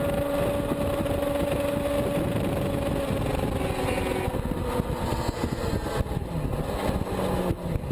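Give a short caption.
Suzuki GSX-R750 inline-four sportbike engine running at high revs under load at track speed. Its pitch climbs slowly and holds steady for a long stretch.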